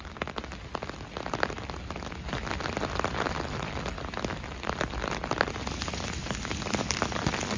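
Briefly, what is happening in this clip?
Steady rain falling, an even hiss of rain with many single drops ticking through it.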